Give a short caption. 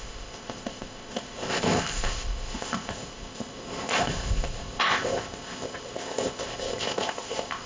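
A small cardboard trading-card box being cut and worked open by hand: several short scraping and tearing sounds as the seal is slit.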